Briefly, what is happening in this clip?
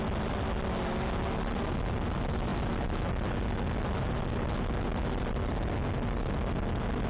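Quadcopter drone's motors and propellers buzzing loudly and steadily, heard through its own onboard camera's microphone.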